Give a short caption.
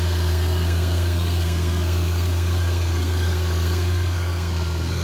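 Challenger MT765C rubber-tracked tractor's 360 hp diesel engine running steadily under heavy load while pulling a land leveller heaped with soil.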